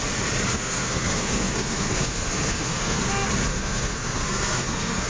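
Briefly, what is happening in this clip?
Steady road and wind noise heard inside the cabin of a moving car.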